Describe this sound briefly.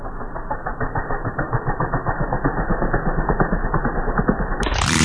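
An engine making a fly-by: a dull, pulsing drone grows slowly louder.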